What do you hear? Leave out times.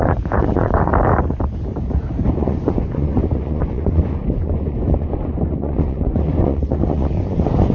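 Heavy wind buffeting the microphone.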